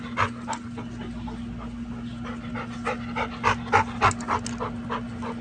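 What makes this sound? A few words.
dog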